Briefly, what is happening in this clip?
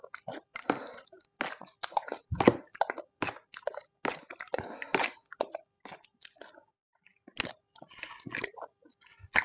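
A person eating set red gelatin from a plastic bowl with a spoon, close to the microphone. A dense, irregular run of wet slurps, smacks and chewing.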